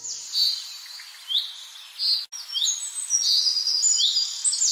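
Birdsong ambience: several small birds chirping and trilling in quick high calls, some sweeping upward, over a faint hiss, with a brief dropout about halfway through.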